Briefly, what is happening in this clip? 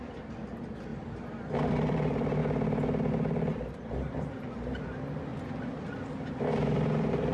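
International truck's Cummins N14 diesel engine running, heard from inside the cab while driving in traffic.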